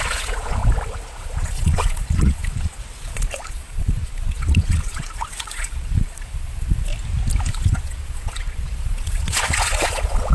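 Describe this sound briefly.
Hands sloshing and splashing in shallow muddy water while groping in the silt for fish, with irregular low thuds.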